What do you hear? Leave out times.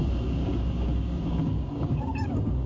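Car running along a road, heard from inside the cabin: a steady rumble of engine and tyre noise.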